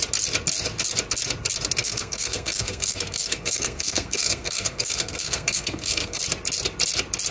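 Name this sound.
ratchet wrench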